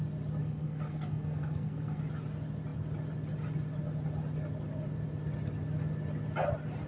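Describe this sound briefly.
Steady low hum of an engine running.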